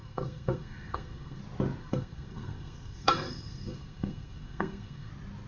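Metal spoon clinking against a glass mixing bowl while stirring dry flour mix: about nine light taps, the loudest about three seconds in with a brief ring.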